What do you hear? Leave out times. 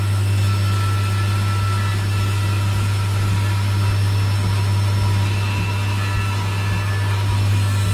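Table saw running while its blade shaves down a wooden dowel that a cordless drill spins inside a homemade table-saw lathe jig. A steady deep hum runs under the continuous noise of the cut.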